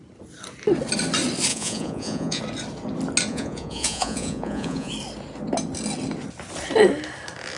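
Metal cutlery clinking and scraping against plates and a glass dish, starting about half a second in and continuing in many small, irregular taps.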